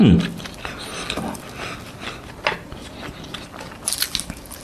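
Close-miked chewing of French toast, with a short hum falling in pitch just after the start. About four seconds in comes a bite into the toast: a quick run of crackly clicks from the crust.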